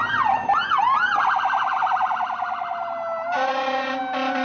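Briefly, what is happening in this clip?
Emergency vehicle sirens on responding fire engines and a police vehicle: a wail that rises quickly and falls slowly, repeated several times, with a brief fast warbling passage and a burst of quick chirps.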